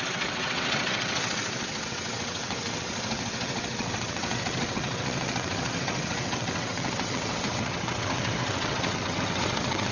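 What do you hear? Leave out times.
Horizontal single-cylinder diesel engine of a homemade multi-purpose vehicle running loud and steady with a knocking beat.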